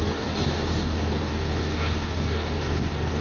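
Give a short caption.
Heavy diesel engine running steadily, heard from inside the cab of a slow-moving vehicle.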